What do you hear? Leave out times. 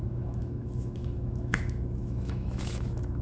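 A diamond-painting drill pen clicking against resin drills and a plastic drill tray: a few sharp clicks.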